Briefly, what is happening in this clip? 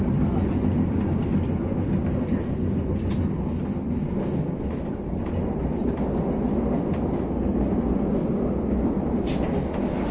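Passenger train heard from inside the coach while running: a steady, loud low rumble of wheels on the track.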